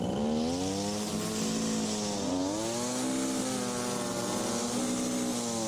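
Backpack leaf blower's small engine running loud with a rush of blown air, its pitch wandering up and down, then dying near the end as it runs out of gas.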